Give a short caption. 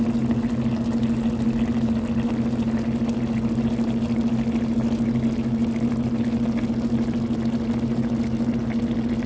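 Corned beef and cabbage simmering in broth in a skillet: steady bubbling with faint crackles, over a constant low hum.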